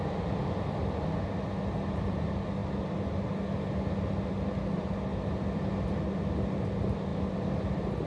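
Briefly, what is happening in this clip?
JR Hokkaido 721 series electric train heard from inside the carriage, running steadily at speed: an even rumble of wheels on rail with a steady low hum underneath.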